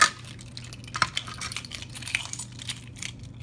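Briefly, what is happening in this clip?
Scattered clicks, clinks and rattles of a key-locked fire alarm pull station being handled and opened, its housing and parts knocking together in bursts.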